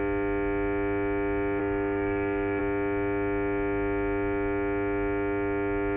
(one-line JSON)
{"title": "Maintenon, France - Power station", "date": "2016-12-29 16:15:00", "description": "A power station makes an horrible noise. Microphones are put inside the holes of the door.", "latitude": "48.59", "longitude": "1.57", "altitude": "112", "timezone": "GMT+1"}